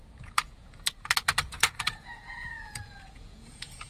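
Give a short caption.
Sharp plastic clicks and rattles as a push-button A/C switch block is pried loose and pulled out of a Mitsubishi Lancer's dashboard climate control panel.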